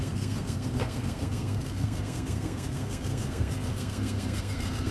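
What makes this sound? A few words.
crayon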